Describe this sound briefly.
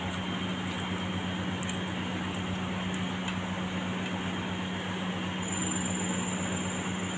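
Steady machine hum and rush of kitchen ventilation fans, with a few light clicks of plate and utensils.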